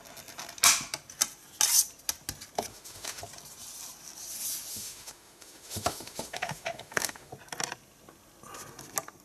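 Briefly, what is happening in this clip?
Clicks and taps of a Blu-ray digipak being handled: its clear plastic disc trays and card panels opened, turned over and set down.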